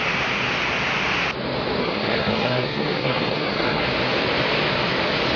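Steady hiss of heavy rain, with faint brief high chirps about two and a half seconds in and again near the end.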